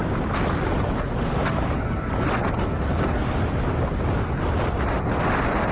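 Wind buffeting the microphone of a mountain bike rider descending a dirt singletrack, with the Intense Carbine's tyres rolling over dirt and a few light rattles from the bike.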